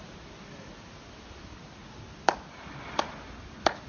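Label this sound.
clapping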